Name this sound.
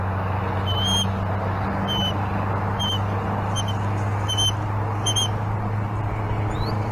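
animal calls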